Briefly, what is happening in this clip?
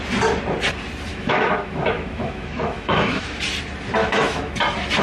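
Heavy truck tires mounted on rims being rolled over a concrete floor and stood against a wooden wall, with scattered knocks and thuds as they bump and settle.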